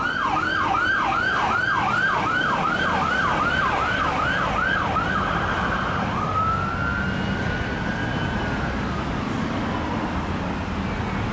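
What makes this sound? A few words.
fire engine siren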